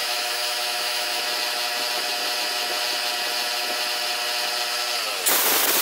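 Machine spindle and motor running steadily, a whine of several steady tones, while a counterbore finishes holes in the shaper base. About five seconds in the pitch falls as the spindle winds down. A short, louder brushing noise follows as chips are swept off the part, then it stops.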